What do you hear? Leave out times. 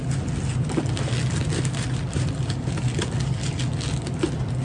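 Rustling and crinkling of wrapped toiletries such as panty liners being handled and packed into a toiletry bag's pocket, with scattered small clicks and taps. A steady low hum runs underneath.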